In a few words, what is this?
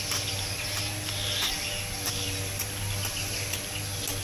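digging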